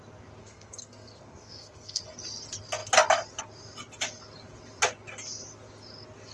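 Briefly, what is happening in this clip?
Yellow electrical wire being pushed and pulled through grey flexible corrugated PVC conduit by hand, with short scraping and clicking handling noises in scattered spells and quieter stretches between.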